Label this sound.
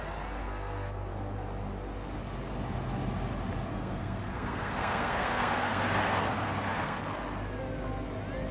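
siren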